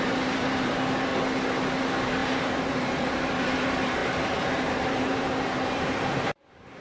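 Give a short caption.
Steady mechanical hum with a constant low tone under a broad noisy rush.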